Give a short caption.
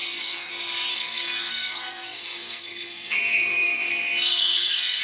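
Table saw with a sliding table running and crosscutting hardwood rails to length.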